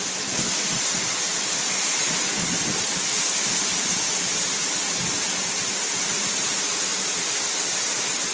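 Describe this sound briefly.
Heavy rain pouring down on roofs in a steady, dense hiss, with a few brief low rumbles.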